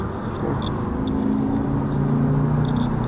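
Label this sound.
engine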